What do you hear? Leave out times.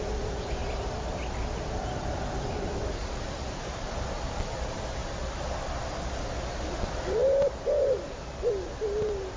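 Common wood pigeon cooing, faint under a steady hiss for most of the time.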